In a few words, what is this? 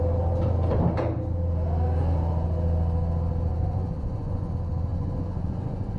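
track loader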